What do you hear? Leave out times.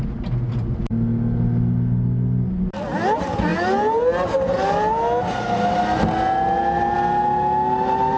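Kei mini truck's small engine heard from inside the cab, running steadily on the road with light rattles.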